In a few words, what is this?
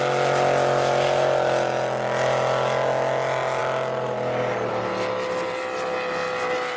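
boat engine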